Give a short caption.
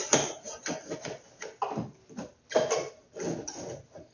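Pliers working the sheet-metal mounting tab of a metal electrical box: an irregular run of metallic clicks, scrapes and clanks.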